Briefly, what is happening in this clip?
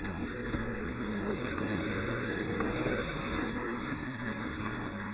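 Electric motor and gearbox of an RC scale rock crawler whining, the pitch rising and falling with the throttle as it crawls over loose rocks. There is an even rattle of gravel under the tyres and a few sharp clicks.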